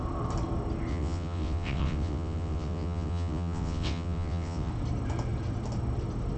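Scattered sharp clicks of a computer mouse, a few at irregular intervals, over a steady low hum.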